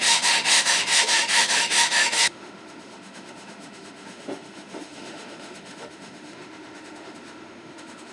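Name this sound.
sandpaper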